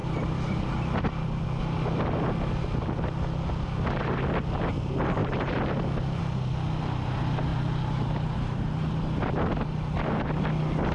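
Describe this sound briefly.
Small motorcycle engine running at a steady cruise while riding, heard from the saddle, with wind buffeting the microphone.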